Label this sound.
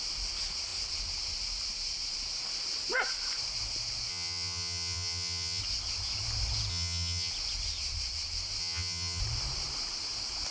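dog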